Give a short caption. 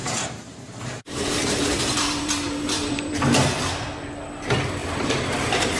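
Chain link fence making machine running: a dense, rapid metallic clatter of its wire-weaving mechanism.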